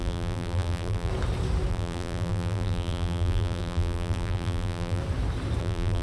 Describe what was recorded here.
motorboat, airplane, airgun, people, birds, dog, rain